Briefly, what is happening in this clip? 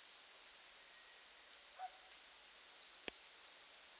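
Steady high-pitched chorus of insects such as crickets.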